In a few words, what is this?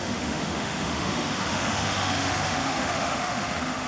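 bus engine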